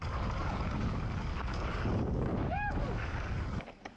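Heavy wind buffeting on an action camera's microphone: a loud, dense rumbling noise that starts abruptly and cuts off just before the end.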